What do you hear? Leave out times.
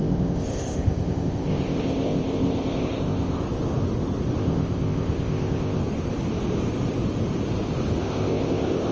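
Heavy ocean surf breaking and washing up a sandy beach in a steady rush, with wind buffeting the microphone.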